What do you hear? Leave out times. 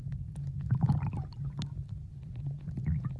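Muffled underwater sound heard through a phone sealed in a plastic pouch.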